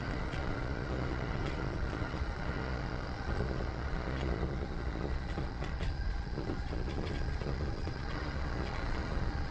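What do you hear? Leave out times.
JR E235-series electric train running at speed, heard from inside the passenger car: a steady rumble of wheels on rail with scattered clicks over rail joints.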